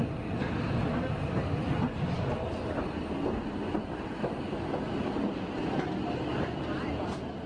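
Boarding ambience in a jet bridge: a steady rumble and clatter of people walking toward the aircraft door, with a murmur of voices.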